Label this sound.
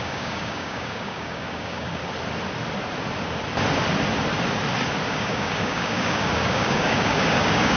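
ocean waves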